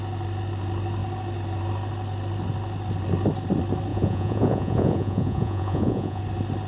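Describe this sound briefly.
Diesel engines of a JCB backhoe loader and a Swaraj 744 XT tractor running steadily, with scattered clattering knocks from the loader at work.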